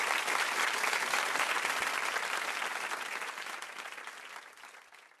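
A crowd of partygoers applauding, a dense patter of many hands clapping that fades away over the last few seconds.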